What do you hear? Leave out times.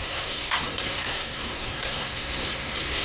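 Sliced onions sizzling in hot sunflower oil in an aluminium pressure cooker, stirred with a steel spoon.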